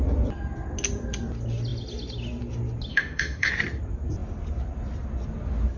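Light metallic clicks of a small helicoil installation tool's parts being handled and fitted together, three in quick succession a little past halfway. Faint bird chirps in the background.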